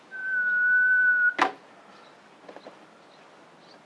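A single steady high-pitched tone lasting about a second, cut off by a sharp click, then near quiet with a few faint ticks and another click at the very end.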